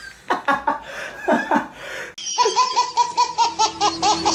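Laughter: a few scattered breathy laughs, then from about halfway in a baby laughing hard in quick repeated bursts.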